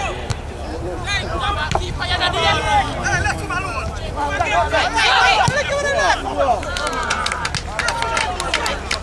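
Voices of players and onlookers calling out and talking across an outdoor football pitch. A sharp knock of a football being kicked comes about five and a half seconds in, with a smaller knock about one and a half seconds in.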